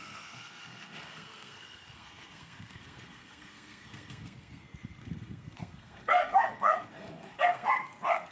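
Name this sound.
dog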